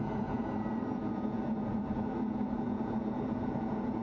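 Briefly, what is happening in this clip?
Steady jet engine and airflow noise heard inside an F-16 fighter's cockpit as the jet rolls along the runway.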